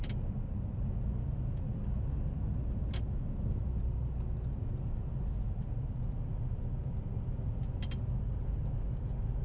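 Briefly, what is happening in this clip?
Mercedes-Benz Arocs truck's diesel engine running steadily under way, with road noise, heard from inside the cab.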